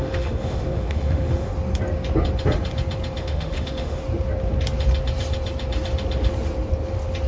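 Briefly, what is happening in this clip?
Yamanote Line electric commuter train running between stations, heard on board: a steady low rumble of the wheels on the track with a steady tone held at one pitch, and spells of faint rapid ticking.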